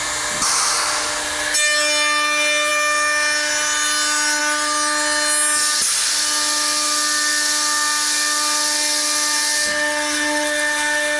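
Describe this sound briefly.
The two 3-horsepower router motors of a CSR-700 automatic stair trencher running at high speed with a steady whine, trenching a wooden stair stringer. Several bursts of louder cutting noise come as the bits bite into the wood.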